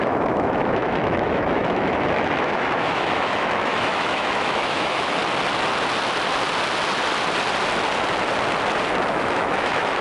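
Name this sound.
wind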